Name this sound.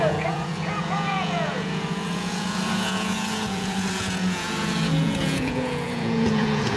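race car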